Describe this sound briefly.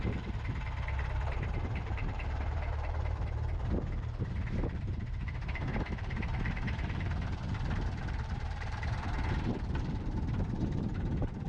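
A John Deere 6400 tractor's 4.5-litre four-cylinder diesel engine idling steadily.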